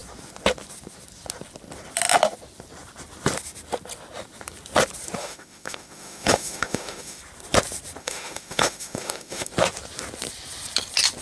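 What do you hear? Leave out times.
A knife blade stabbing, scraping and prying at a Nike Air Max 95's heel air bubble and the crumbling sole around it: a string of irregular sharp clicks and scrapes.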